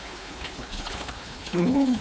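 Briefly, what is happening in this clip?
Heavy thunderstorm downpour with marble-sized hail: a steady hiss of rain with many sharp ticks of hailstones striking hard surfaces.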